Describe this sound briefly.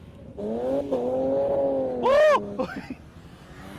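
Car engine revving high and held while drifting, dipping and coming back.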